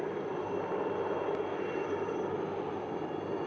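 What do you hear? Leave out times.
A formation of four helicopters flying overhead, giving a steady, continuous drone of rotor and engine noise.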